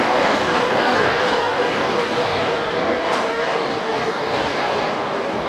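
JR East E231-500 series electric commuter train pulling out of the platform and rolling past. A steady whine runs over the rolling and rail noise of the cars.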